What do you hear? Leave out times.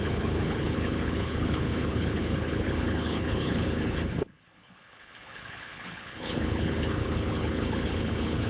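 Heavy engine idling steadily.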